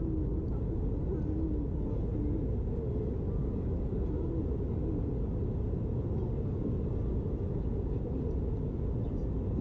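Steady low rumble with faint distant voices over it.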